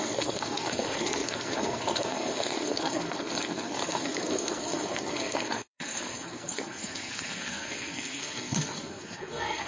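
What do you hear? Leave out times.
Chicken and gravy bubbling in a large aluminium pot over a wood fire.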